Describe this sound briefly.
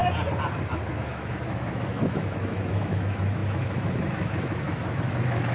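Street traffic: motor vehicle engines running.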